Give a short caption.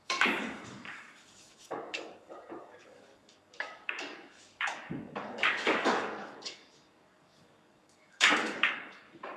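Billiard balls clacking sharply from other tables in play, a dozen or so hits scattered irregularly and in small clusters, each ringing briefly in a large hall.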